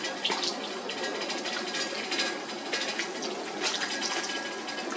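Meat soup (shurba) being ladled from the pot into a serving bowl: faint pouring and splashing of liquid, with a few soft taps.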